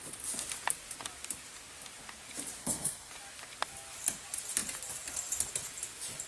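Cavapoo puppies' claws clicking and pattering on a tile floor as they scamper and tug at soft toys: scattered light taps with a few soft thumps.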